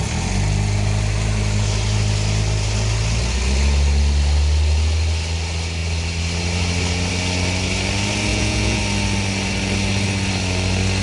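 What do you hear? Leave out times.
1956 Evinrude Fleetwin 7.5 hp two-cylinder two-stroke outboard engine running.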